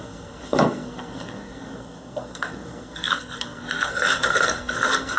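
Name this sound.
garlic peeling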